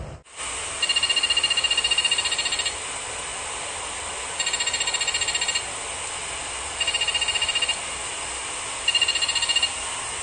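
Piezo buzzer on a home-made IR remote tester giving high-pitched, rapidly stuttering beeps, five separate bursts of one to two seconds each. Each burst is a remote-control button being pressed at it: the buzzer follows the remote's infrared pulses, showing that the remote is sending.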